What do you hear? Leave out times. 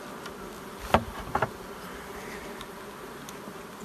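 Honey bees buzzing steadily around an open hive.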